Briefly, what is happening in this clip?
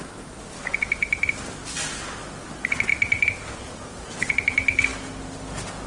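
Cricket chirping.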